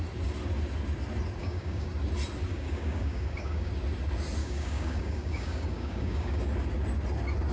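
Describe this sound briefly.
Covered hopper cars of a freight train rolling over a steel girder railway bridge.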